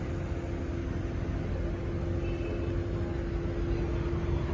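A motor vehicle engine running steadily: a low rumble with a steady hum.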